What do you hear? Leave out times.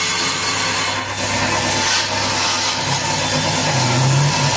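Homemade table saw with a Makita blade ripping a board lengthwise: the blade cutting through the wood steadily over the even hum of the motor.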